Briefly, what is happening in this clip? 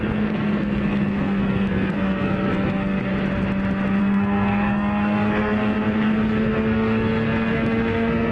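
Motorcycle engine running steadily at highway cruising speed over wind rush.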